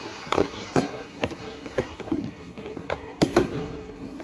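Fireworks going off: a string of irregular sharp bangs and pops, sometimes two or three in a second, the loudest about three and a half seconds in.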